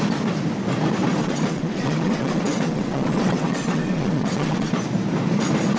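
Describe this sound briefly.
Freight train wagons rolling past close by: wheels clicking and knocking over the rail joints above a steady rumble.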